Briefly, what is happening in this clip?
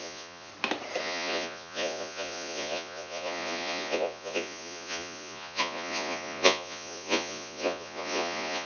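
Hand screwdriver driving the fixing screws of a plastic light switch plate into its back box: irregular small clicks, ticks and scrapes of the screwdriver tip and the plastic.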